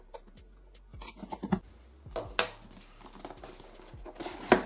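A cardboard graphics-card box being opened by hand: scattered taps, scrapes and rustles of the flaps and packaging, with a few sharper knocks about halfway through and again near the end.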